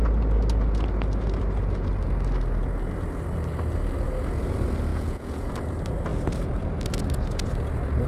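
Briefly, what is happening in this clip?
Car driving in the rain, heard from inside the cabin: a steady low rumble of road and engine noise, with scattered sharp ticks.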